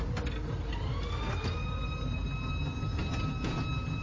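Ghost train car rolling along its steel track: a steady low rumble with a few scattered knocks from the wheels and rails. About a second in, a high whine glides up in pitch and then holds steady.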